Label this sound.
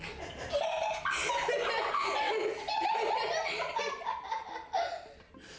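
laughter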